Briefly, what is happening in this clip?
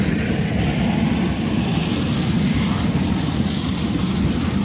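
Steam locomotive 433 001 approaching with its train, growing steadily louder.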